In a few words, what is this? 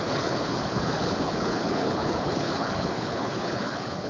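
wind and waves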